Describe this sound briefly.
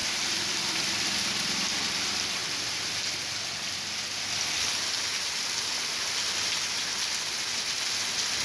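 Heavy monsoon rain pouring down: a steady, even hiss throughout.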